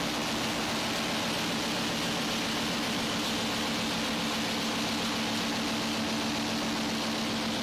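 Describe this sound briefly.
BS-1000 copper cable granulator line running: electric motors, crusher and conveyors give a loud, steady mechanical roar with a constant low hum.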